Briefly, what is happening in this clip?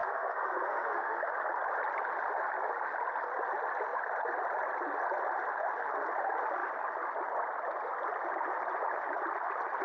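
River water rushing and babbling past a concrete ledge, a steady sound.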